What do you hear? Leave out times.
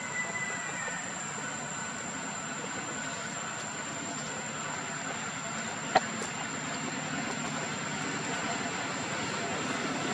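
Steady outdoor background hiss with a constant high thin whine. A few sharp clicks come through.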